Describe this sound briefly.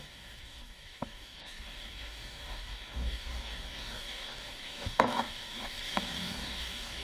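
Sea water rushing and breaking along the hulls and in the wake of a Lagoon 400 sailing catamaran running fast through heavy seas, swelling and easing with each wave. Now and then a sharp click or knock cuts through, a few times over the stretch.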